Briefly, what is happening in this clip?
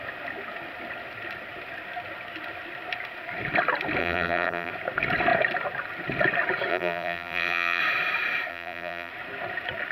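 Scuba diver breathing through a regulator underwater.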